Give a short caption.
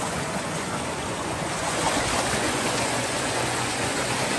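Small rocky forest stream pouring over boulders in little cascades: steady, close rushing and splashing of water.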